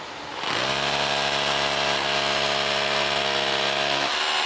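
Corded drill boring a hole into a concrete slab: a steady motor whine over gritty drilling noise. It starts under a second in and runs for about three and a half seconds, then cuts off and fades near the end.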